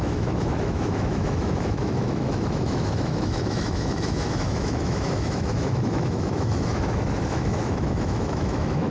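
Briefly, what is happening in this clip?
Steady wind rush on the microphone and road noise from a moving scooter, with no breaks.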